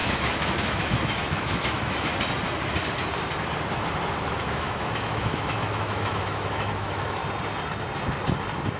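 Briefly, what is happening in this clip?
Empty log flatcars of a freight train rolling past, their wheels clicking and clanking over the rail joints.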